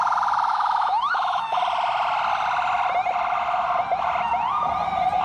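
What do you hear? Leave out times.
FDNY EMS ambulance siren approaching, switching between a steady wail and a fast rising-and-falling yelp and growing louder.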